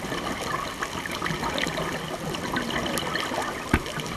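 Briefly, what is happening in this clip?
Scuba diver breathing slowly through a regulator underwater.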